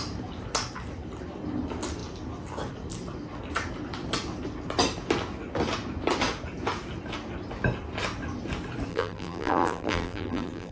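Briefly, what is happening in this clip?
Close-up eating sounds of a person eating chicken adobo and rice by hand: irregular chewing, lip smacks and sucking on the meat, with scattered clicks.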